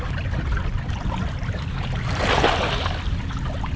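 Water sloshing around a fishing kayak over a steady low rumble, with a short splash about two and a half seconds in as a small hooked halibut and its flasher are reeled up to the surface.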